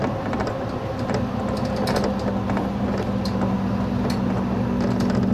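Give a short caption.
Inside a Nissan Diesel Space Runner city bus on the move: the diesel engine's steady hum, with the cabin's fittings creaking and rattling in short clicks.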